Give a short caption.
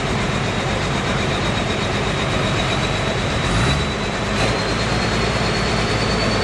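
Diesel engine of a tracked rice combine harvester running under load as it crawls through mud.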